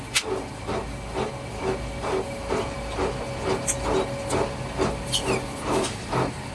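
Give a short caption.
Two-roll rubber mill running as rubber compound is worked between its steel rollers.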